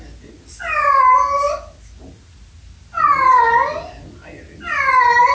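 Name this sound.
cat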